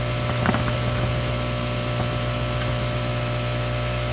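Steady low electrical hum with a few fixed tones and a faint even hiss, and one faint tap a little under a second in.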